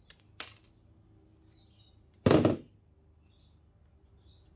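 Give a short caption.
Scattered sharp snaps and clicks of small transformers being snapped apart and pulled by hand for their copper.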